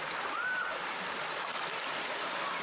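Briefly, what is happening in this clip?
Shallow stream running over rocks: a steady rush of water.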